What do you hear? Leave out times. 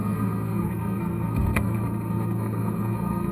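Cummins diesel pickup engine idling steadily with its exhaust stack through the hood, heard from inside the cab.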